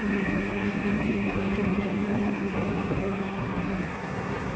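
Yamaha 85 hp two-stroke outboard motor, cowling off, running steadily at cruising speed under way, over the rush of wake and wind.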